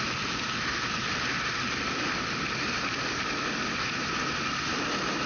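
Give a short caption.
Motorcycle under way at a steady speed: engine running with road and wind noise, holding level with no gear changes or revving.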